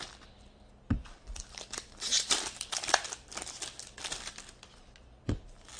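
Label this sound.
card pack wrapper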